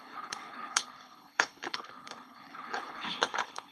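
Sharp plastic clicks and taps as felt-tip markers are handled, their caps pulled off and snapped back on. There are about eight separate clicks, a few in the first two seconds and a quick cluster near the end.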